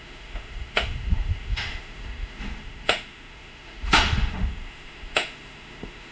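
A series of sharp clicks about a second apart, five in all, the fourth the loudest, with a low rumble under some of them.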